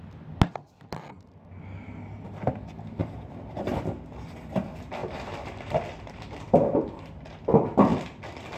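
Handling noise: two sharp clicks about half a second in, then irregular rustling and crinkling, with louder bursts near the end, as parts and the phone are handled at close range.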